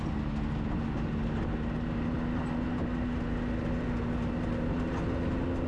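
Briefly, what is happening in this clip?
Vehicle engine running steadily under way.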